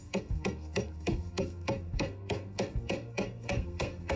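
Ball-peen hammer tapping a tiny brass-type nail through a metal medallion into a wooden hiking staff: a steady run of sharp taps, about three a second.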